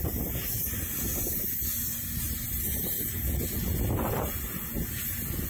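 Air hissing steadily out of a Jeep Wrangler's off-road tire through the valve stem as the tire is aired down.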